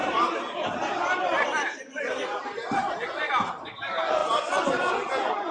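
Many people talking at once in a large hall: overlapping chatter of a crowd of legislators, with a brief lull about one and a half seconds in.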